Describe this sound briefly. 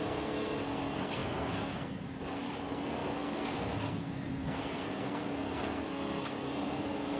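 Heavy Plasser & Theurer track maintenance machine working: a steady engine drone with occasional sharp knocks.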